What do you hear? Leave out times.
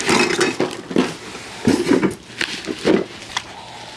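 Plastic bubble wrap crinkling and crackling as it is handled and pulled open by hand, in irregular bursts of rustling that grow louder at a few points.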